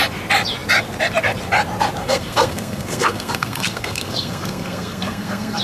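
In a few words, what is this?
dog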